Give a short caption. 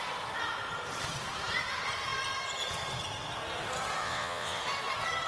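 Indoor volleyball play echoing in a sports hall.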